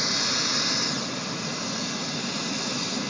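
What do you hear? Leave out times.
Eurocopter EC135 air-ambulance helicopter's turbine engines running on the ground with a steady jet-like whine and hiss.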